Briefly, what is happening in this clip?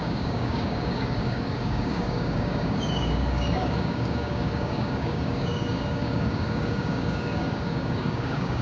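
Gulls calling over a steady rumbling background with a low hum.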